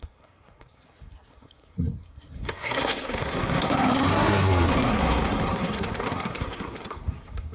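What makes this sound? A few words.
lawn mower engine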